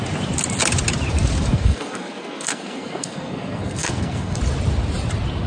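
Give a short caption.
Long-handled loppers cutting through woody hydrangea canes, a string of sharp clicks scattered through the stretch. Wind rumbles on the microphone at times.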